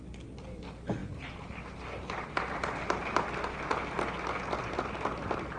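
Audience applauding: a few scattered claps at first, swelling into full applause after a couple of seconds and dying away near the end.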